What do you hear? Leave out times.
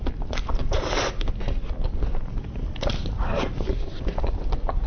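Close-miked mouth sounds of eating soft cream cake from a spoon: many wet chewing and smacking clicks. A few short hissing rushes come in between.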